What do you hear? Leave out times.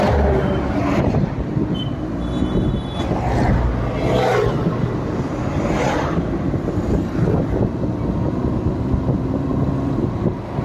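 Highway traffic noise with vehicles passing, and short horn toots now and then.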